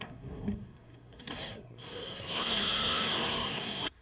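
A few faint handling knocks as the in-ceiling speaker is fitted into its ring, then a cordless drill/driver runs for about a second and a half, driving a screw of the speaker's slot lock mounting. Its whine drops in pitch near the end.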